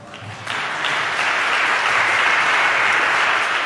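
Audience applauding, starting under a second in, holding steady, and thinning out near the end.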